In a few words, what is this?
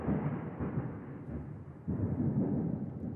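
thunder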